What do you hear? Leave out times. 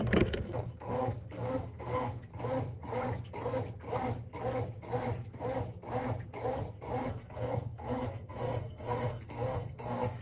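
Brastemp BWF08 top-loading washing machine agitating on a test run after a mechanical overhaul.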